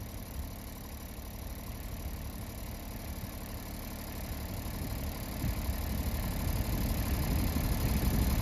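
A small tractor's engine idling, a low steady sound that grows louder from about halfway through.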